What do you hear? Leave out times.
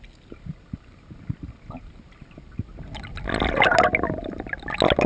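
Muffled underwater sound picked up by a camera in the water.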